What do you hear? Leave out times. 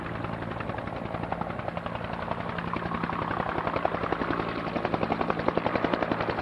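Bell 204B helicopter flying low on its landing approach.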